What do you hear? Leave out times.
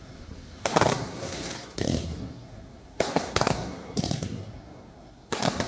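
Fireworks going off.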